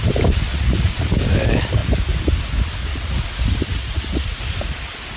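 Wind buffeting a hand-held camera's microphone: an uneven low rumble with short thumps all through.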